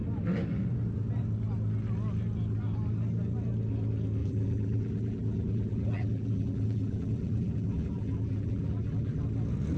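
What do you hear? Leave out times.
A drag car's engine idling.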